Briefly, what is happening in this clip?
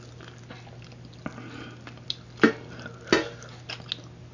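Close-miked mukbang chewing: a person eating Isaan steamed fish roe with sticky rice by hand, with irregular wet mouth sounds and bites.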